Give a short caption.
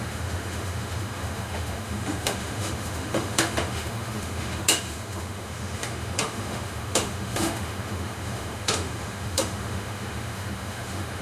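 Metal spoon clinking and scraping against a stainless steel pot as a curry of beef, carrot and potato chunks is stirred, with scattered irregular clicks.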